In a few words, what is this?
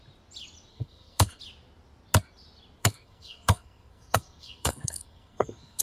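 chopping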